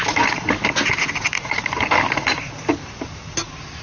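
Handling noise: a quick run of small clicks and light rattles, thinning out to a few scattered clicks after about two and a half seconds.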